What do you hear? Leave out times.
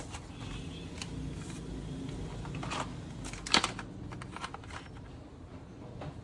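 Handling noise from unboxing a phone: scattered sharp clicks and taps of the phone and the cardboard accessory box with its charger and cable being picked up and handled.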